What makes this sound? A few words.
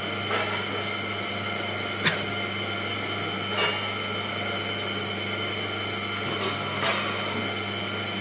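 potter's wheel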